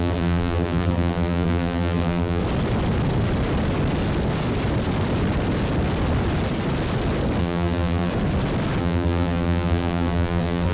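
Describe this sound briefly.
Loud, steady rush of wind buffeting a microphone held out of a speeding express passenger train coach, over the rumble of the coach's wheels on the rails.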